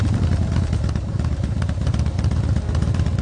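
KTM 1290 Super Adventure R's V-twin engine running steadily, a dense rumble of rapid firing pulses.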